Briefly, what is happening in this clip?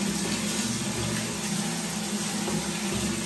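Shower water running steadily, spraying onto a shampooed cat and the tiled floor as the lather is rinsed off.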